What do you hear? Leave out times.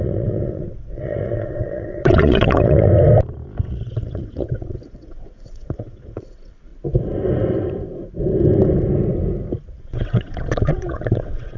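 Muffled underwater noise from a camera carried by a swimming freediver.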